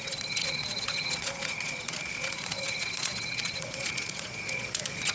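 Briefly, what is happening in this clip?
Campfire crackling with irregular sharp pops. Under it runs a steady night chorus of chirps.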